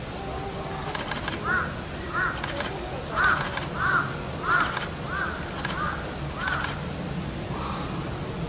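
A crow cawing, a run of about eight caws a little over half a second apart, over a faint steady low background hum.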